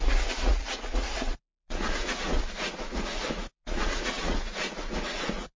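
Bristle brush sweeping grit: three strokes of about two seconds each, separated by dead silence.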